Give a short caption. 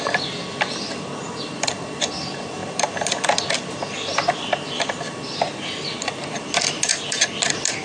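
Hard plastic parts of a car's folding side-mirror assembly clicking and tapping as they are handled: scattered light clicks.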